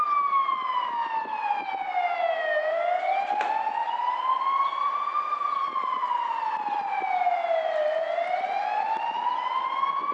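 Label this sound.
siren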